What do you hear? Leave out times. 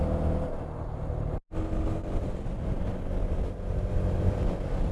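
Yezdi Scrambler's single-cylinder engine running steadily at road speed, with wind rushing over the helmet microphone.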